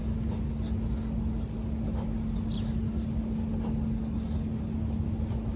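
A steady low hum over constant low noise, with a short faint high chirp now and then.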